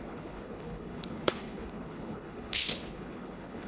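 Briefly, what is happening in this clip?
Foil and plastic candy wrapping crinkling and crackling as it is peeled off by hand, in scattered small clicks.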